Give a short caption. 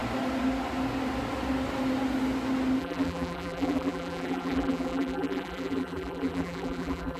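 Manila LRT Line 2 electric metro train pulling out of the station, its traction motors whining in rising tones as it speeds up and fades away.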